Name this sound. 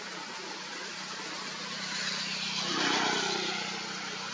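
traffic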